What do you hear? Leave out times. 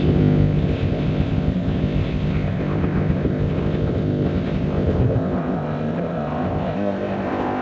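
Dodge Chargers' 5.7-litre Hemi V8 engines at full-throttle drag-strip acceleration, the pitch climbing in repeated rising sweeps as they run through the gears.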